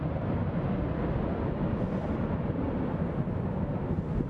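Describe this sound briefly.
B-1B Lancer bomber's four afterburning turbofan engines at takeoff power.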